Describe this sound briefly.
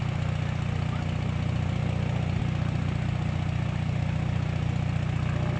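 Piston aero engines of a replica SE5a and an Eastchurch Kitten biplane running steadily on the ground during an engine run-up, propellers turning.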